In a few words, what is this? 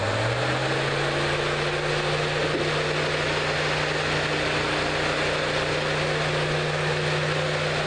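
radiator fan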